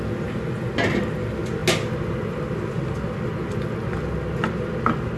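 A wooden spatula stirring chicken wings in sauce in a frying pan, with a few sharp clicks and scrapes against the pan over a steady low hum.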